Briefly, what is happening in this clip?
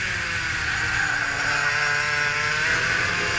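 125cc two-stroke racing kart engine at full throttle, heard from on board: the revs climb steadily along each straight and fall away sharply when the driver lifts for the corners, several times over.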